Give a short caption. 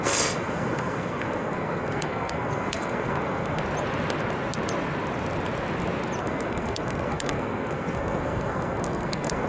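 Open wood fire crackling.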